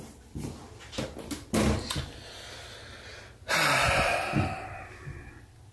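A man sighs, then a single sharp knock about one and a half seconds in, followed a couple of seconds later by about a second of rough scraping noise in a small room.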